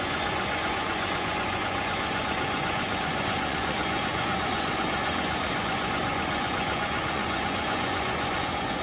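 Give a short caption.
Cat D3 dozer's diesel engine running steadily close by, with a wood grinder working in the background.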